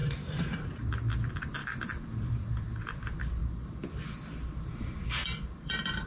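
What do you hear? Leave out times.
Small metal parts clinking and tapping as clutch bolts and hardware are handled.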